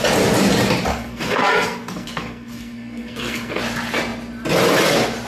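Several bursts of scraping and rasping as wet concrete is worked by hand over a doorway lintel, against a steady low hum.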